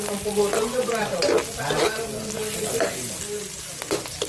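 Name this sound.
frying food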